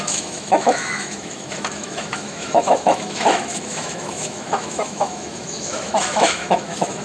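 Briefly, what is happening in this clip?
Aseel chicken clucking.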